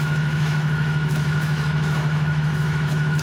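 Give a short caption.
A fan motor hums steadily.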